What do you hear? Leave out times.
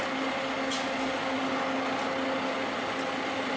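A rubbish truck's engine and hydraulics running with a steady whine.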